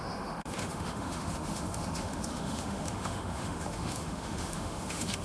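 A pet dog making noises while it rolls on its back at play, with one short louder sound near the end.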